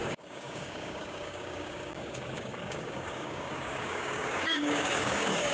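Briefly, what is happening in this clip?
Off-road jeep running steadily over a trail.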